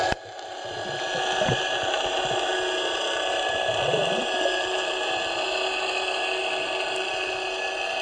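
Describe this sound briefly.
Underwater ambience picked up through the camera housing: a steady hum made of several held tones over a low rumble.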